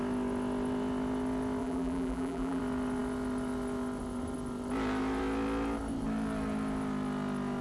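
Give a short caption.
Kawasaki Ninja 250 (2019) parallel-twin engine running through a very loud aftermarket exhaust, heard from the rider's seat while riding in traffic.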